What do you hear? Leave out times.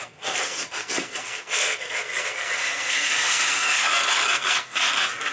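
Styrofoam packing and cardboard box rubbing and scraping against each other as a planter's foam insert is worked out of its box.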